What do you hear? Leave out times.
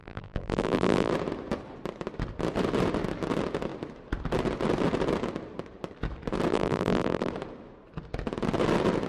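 Fireworks display.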